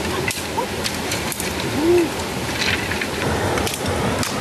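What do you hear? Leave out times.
Steady rushing of a stream, with scattered sharp clicks and knocks of dry sticks and bamboo being handled and piled on rock.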